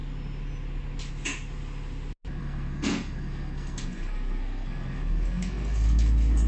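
Diesel engine of a KMB Alexander Dennis Enviro500 MMC double-decker bus heard from the lower deck, idling with a steady hum and a few interior rattles. About four seconds in it revs up with a rising tone and grows louder as the bus pulls away.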